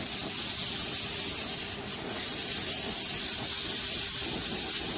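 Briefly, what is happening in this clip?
Electric pet hair dryer blowing steadily on a wet, freshly bathed Maine Coon: a loud, even rush of air with a faint steady hum underneath.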